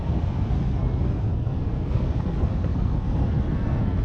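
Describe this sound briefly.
Wind rushing over the microphone in flight.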